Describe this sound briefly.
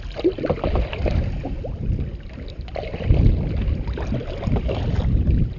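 Sea kayak being paddled: a double-bladed paddle dipping and splashing with each stroke and water swishing along the hull, with irregular low rumbling surges throughout.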